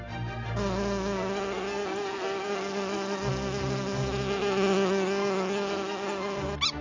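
Carpenter bee buzzing, a continuous drone whose pitch wavers slightly. Shortly before the end it breaks off and a run of short, high squeaks begins.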